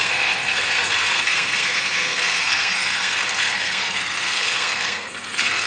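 Loud, continuous buzzing of a cicada chorus, a dense raspy drone that wavers in level without stopping.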